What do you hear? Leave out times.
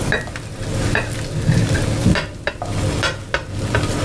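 Egg omelette with potatoes, peppers and sucuk sizzling steadily as it fries in the pan.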